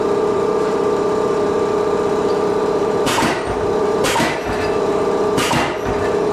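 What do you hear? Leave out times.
Hammer blows on red-hot carbon steel on a power hammer's die.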